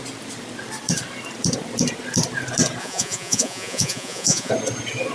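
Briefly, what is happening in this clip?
Small scissors snipping away excess hardened glue along the edge of a felt hair clip: about ten faint, sharp clicks at uneven intervals.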